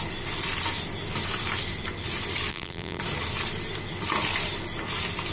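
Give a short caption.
Hands squishing and turning spice-coated raw chicken pieces in a steel bowl: a soft, wet mixing sound.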